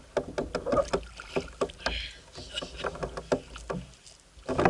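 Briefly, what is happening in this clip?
Irregular knocks, clicks and rustles from handling gear and a fish aboard a plastic fishing kayak. They come in bursts with quieter stretches between.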